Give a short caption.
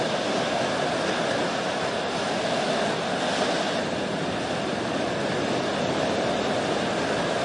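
Ocean surf.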